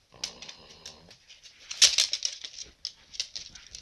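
Sleeping pug snoring and snuffling: a rough, rattling snore about a second long just after the start, then wet, clicky snuffling breaths through its flat nose.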